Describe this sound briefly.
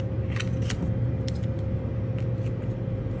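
Small clicks and light scraping of nail stamping tools on a metal stamping plate: a plastic scraper card working the polish and a clear stamper pressed onto the plate. A steady low hum runs underneath.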